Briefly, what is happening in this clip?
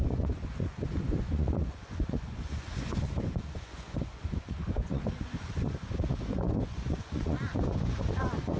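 Strong wind buffeting the microphone in uneven gusts, with the sea washing against the rocky shore beneath it.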